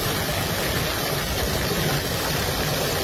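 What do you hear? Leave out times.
Loud, steady cabin noise of an aircraft in flight, engine and airflow, with wind buffeting the microphone.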